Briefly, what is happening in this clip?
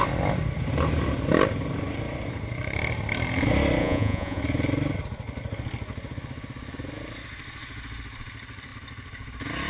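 ATV engine running on a dirt trail, revving up and easing off repeatedly, with knocks and rattles over bumps.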